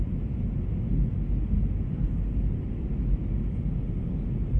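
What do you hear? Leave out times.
Steady low rumble of an airliner cabin in flight during the descent to land: jet engine and airflow noise heard from a seat by the wing.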